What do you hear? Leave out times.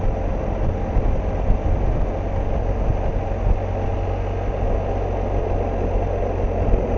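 Riding a BMW R 1250 GS Adventure at a steady town speed in third gear: a heavy rumble of wind on the camera microphone with the bike's boxer-twin engine running underneath.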